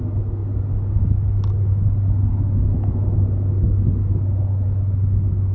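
Steady low engine rumble with a constant deep hum, growing slightly louder after about a second, and one faint sharp click about one and a half seconds in.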